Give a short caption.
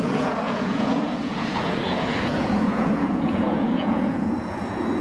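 F-16 fighter's single jet engine at takeoff power as the jet rolls down the runway close by: a loud, steady jet engine rumble.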